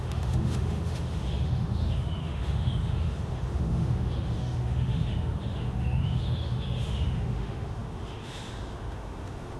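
Many quick bird chirps and twitters over a steady low rumble. The rumble eases off about seven and a half seconds in.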